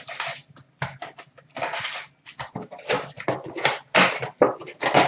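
Hockey trading cards and their pack wrapper being handled: short papery rustles and flicks with gaps between, and a few sharp taps, the two loudest about four and five seconds in.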